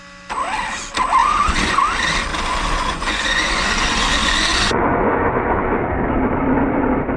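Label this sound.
RC car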